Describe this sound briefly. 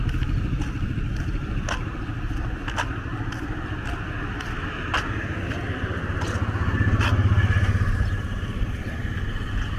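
Street traffic.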